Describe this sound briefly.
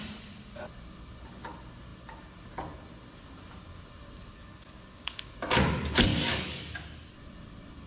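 Metal clattering, scraping and knocking as a steel fuel line is bent and worked into place against a car's underbody.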